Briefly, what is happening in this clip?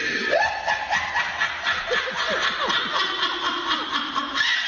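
A man laughing uncontrollably into a handheld microphone, in long high-pitched squeals broken by short gasping bursts of laughter.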